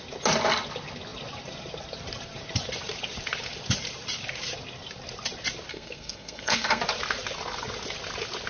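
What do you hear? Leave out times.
Water splashing and dripping, with many scattered sharp clinks and knocks of objects being handled.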